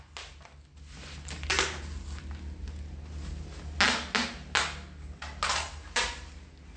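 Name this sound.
packing tape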